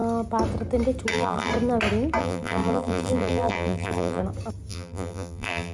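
A woman talking, with a spatula clinking and scraping against a stainless steel kadai as spice powder is stirred into oil. A few sharp metal clinks stand out, the loudest near the end.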